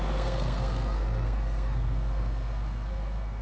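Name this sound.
truck engine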